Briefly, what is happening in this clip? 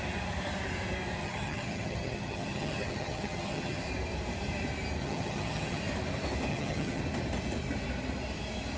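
A long string of empty steel coal hopper cars rolls past at close range, making a steady wheel-on-rail rumble and rattle with a faint high squeal from the wheels.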